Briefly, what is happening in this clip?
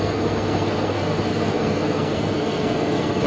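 A motor running steadily with an even hum.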